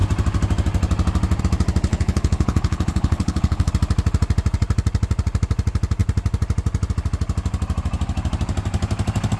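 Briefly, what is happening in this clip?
Yamaha SRX400's single-cylinder four-stroke engine idling steadily with a fast, even thump, run up on fresh oil after an oil change.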